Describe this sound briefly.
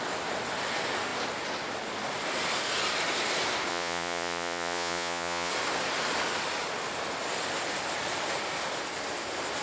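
CSX freight train of enclosed autorack cars rolling past: a steady rumble and clatter of steel wheels on the rails.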